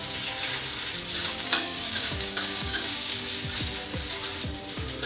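Chopped onion frying in oil in a pan, roasting for a masala paste: a steady sizzle, with a spatula stirring and scraping against the pan, knocking sharply about three times.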